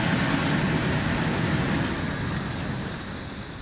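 HO scale coal hopper train rolling along model track: a steady low rumble of wheels on rail that grows quieter near the end.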